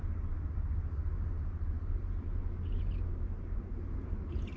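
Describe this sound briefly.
Wind rumbling steadily on the microphone.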